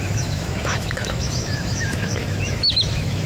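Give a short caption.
Wild birds calling in the background: many short falling chirps.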